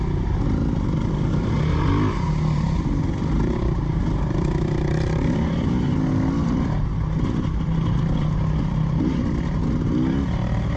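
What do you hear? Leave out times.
Off-road motorcycle engine running under load, its revs rising and falling again and again as it is ridden along a trail.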